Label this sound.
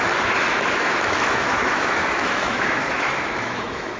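crowd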